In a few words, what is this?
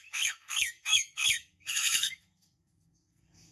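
myna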